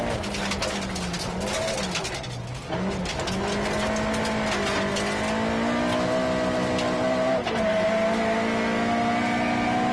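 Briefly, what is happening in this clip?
Toyota Starlet rally car's engine heard from inside the cabin, held at high revs and climbing slowly under full throttle.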